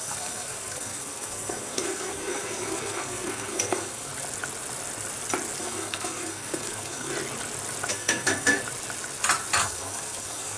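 A pot of sauce boiling hard, with a steady bubbling hiss, while a ladle stirs it. About two-thirds through, a quick run of four or five sharp clicks, then two more knocks a second later, as the ladle knocks against the pot.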